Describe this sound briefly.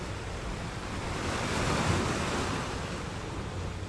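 Sea waves and wind on open water.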